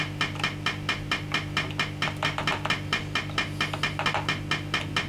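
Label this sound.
guitar amplifier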